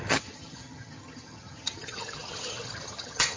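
A glass pan lid knocking against the rim of a cooking pan, once or twice near the start and twice near the end as it is handled. In between, a pan of curry simmering faintly, with a low steamy hiss.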